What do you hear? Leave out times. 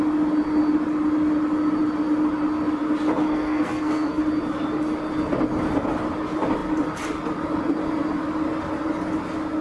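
JR 701 series electric commuter train heard from inside the car, running at a steady speed: a constant hum over the rumble of the wheels on the rails, with a few brief clicks.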